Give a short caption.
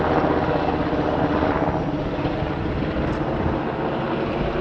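NH90 military helicopter flying past, its rotors and twin turboshaft engines making a steady whine whose tones bend in pitch as it passes.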